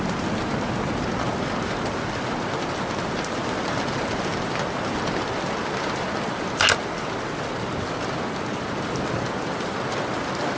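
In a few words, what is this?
mouse click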